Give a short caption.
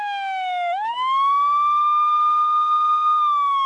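US police car siren sounding its wail.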